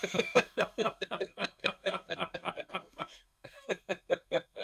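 Two men laughing together, a long run of quick, repeated chuckles with a short break about three and a half seconds in.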